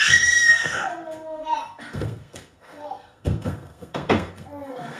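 A loud, strained vocal cry of effort near the start, followed by shorter breathy exertion sounds, from people doing a fast dumbbell man-maker circuit. Several sharp thuds of dumbbells and feet hitting the floor mats come in the second half.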